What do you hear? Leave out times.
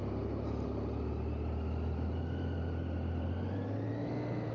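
Triumph Tiger 800's three-cylinder engine running as the motorcycle rides along a city street, under a heavy steady rumble of wind on the microphone.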